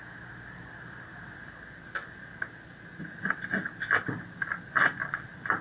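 Hands handling metal wire and small parts: irregular light clicks and rattles, starting about two seconds in and coming thicker in the second half, over a faint steady high-pitched hum.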